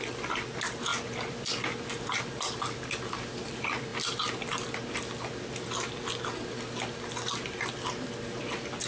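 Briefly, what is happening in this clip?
Close-miked biting and chewing of sauce-dipped fried chicken wings: a string of short, wet mouth clicks and smacks.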